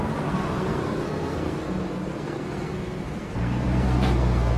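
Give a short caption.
Road traffic noise, a steady wash of passing engines and tyres.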